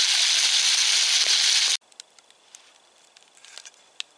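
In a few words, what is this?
frying pan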